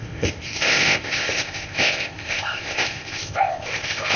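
Plastic courier mailer bag rustling and crinkling as it is handled and pulled open, with a few light knocks.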